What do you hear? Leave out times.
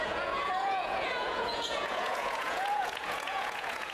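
Basketball game in a gym: the ball bouncing on the hardwood court and many short sneaker squeaks, over the chatter of spectators' voices in the echoing hall.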